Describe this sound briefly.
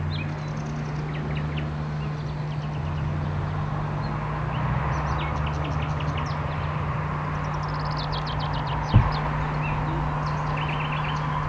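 Small birds chirping in short, quick trills over a faint outdoor background and a steady low hum.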